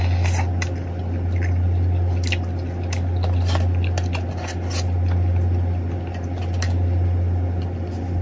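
Mukbang eating sounds: scattered soft crunches and clicks of chewing fried chicken and handling a paper cup and spoon, over a steady low hum that swells and fades about every second and a half.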